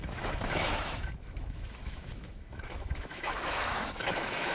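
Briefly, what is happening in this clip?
Wind buffeting the microphone of a camera carried by a downhill skier, a steady deep rumble, with the hiss of skis sliding and carving over packed snow swelling and fading several times.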